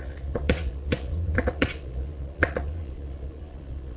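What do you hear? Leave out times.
Laptop keyboard keys tapped in scattered, irregular clicks, faint, over a steady low hum.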